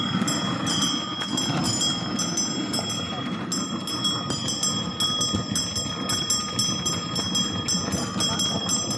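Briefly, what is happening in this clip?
Ox-drawn bullock cart rolling at a trot on a dirt road: a steady rattling rumble of the cart's wheels and wooden frame, with the quick clatter of the oxen's hooves.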